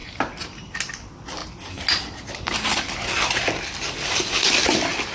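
Plastic wrapping crinkling as chrome-and-metal microscope stand parts are handled in a foam packing tray, with a few light clicks and knocks of metal early on; the crinkling grows denser and louder from about halfway through.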